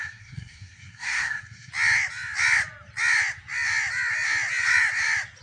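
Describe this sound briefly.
Crows cawing: a series of harsh caws.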